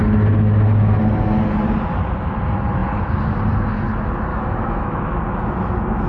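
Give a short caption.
Road traffic passing close by, including heavy trucks.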